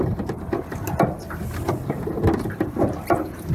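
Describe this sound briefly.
Handling noise from a camera jostled against clothing and a life jacket: irregular knocks and fabric rubbing.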